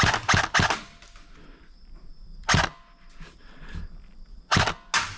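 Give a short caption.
Airsoft rifle firing on full auto.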